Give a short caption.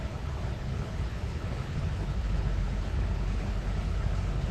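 Steady in-cabin road noise from a vehicle driving in heavy rain: a low engine and tyre rumble on the wet road under a hiss of rain and spray.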